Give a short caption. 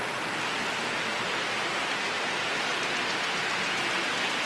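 HO scale model trains rolling along the layout's track: a steady hiss and rumble of small metal wheels on rails.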